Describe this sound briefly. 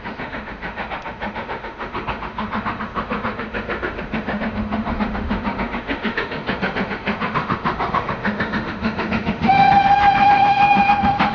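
Steam locomotive approaching, its chuffing exhaust beats growing steadily louder.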